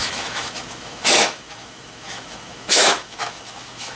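Two short, forceful puffs of breath blown by mouth straight onto wet watercolour paint, without a straw, to push it out into streaks. The puffs come about a second and a half apart.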